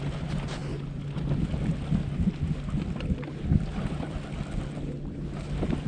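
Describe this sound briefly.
Bow-mounted electric trolling motor humming steadily, with wind on the microphone and water lapping at the boat. Scattered light clicks run through it.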